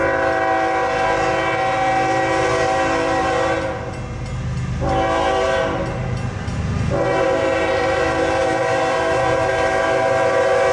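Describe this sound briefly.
CSX diesel locomotive horn sounding the grade-crossing signal, long, long, short, long, as the train approaches a road crossing.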